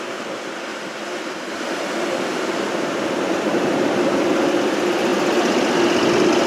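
EWS-liveried main-line locomotive pulling away under power: a steady mechanical drone with a held hum that grows gradually louder as it gets going.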